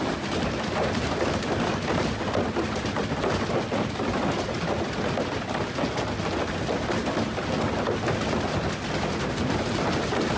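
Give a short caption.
Heavy hail pelting down, hailstones striking in a dense, unbroken clatter that holds steady.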